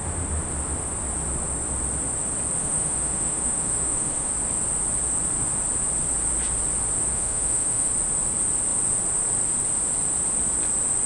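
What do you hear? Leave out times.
Insects calling in a steady, high-pitched chorus that holds one unbroken pitch throughout, over a low, even hum of outdoor background noise.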